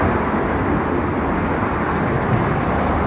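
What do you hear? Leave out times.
Steady outdoor urban rumble of distant traffic, fading slowly.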